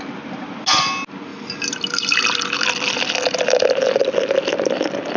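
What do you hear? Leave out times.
Beer poured from a glass bottle into a stainless insulated tumbler, splashing and fizzing, with a falling tone as it runs.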